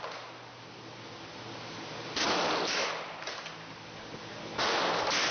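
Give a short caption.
Rifle fire on a shooting range: dozens of sharp shots at irregular intervals, some in quick succession, each trailing off in an echo.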